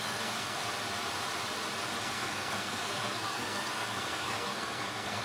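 Large anar (flower pot fountain firework) burning with a steady, loud hiss.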